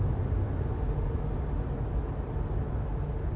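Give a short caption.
Steady low tyre and road noise heard inside a Tesla's cabin at freeway speed, around 60 mph.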